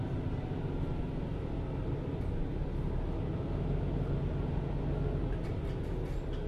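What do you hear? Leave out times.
MAN A21 Lion's City NL323 city bus running in service.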